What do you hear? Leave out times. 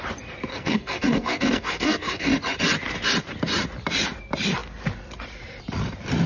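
A few sharp clicks.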